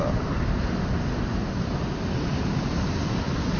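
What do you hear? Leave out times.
Steady wind rumble on the microphone mixed with the wash of the sea.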